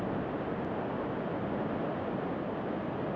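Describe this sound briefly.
The fast-flowing Aare river rushing, a steady, even rush of whitewater.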